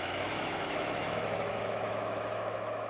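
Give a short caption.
1993 Chevrolet Corvette's V8 running as the car drives off and comes back past, its note swelling and fading with distance.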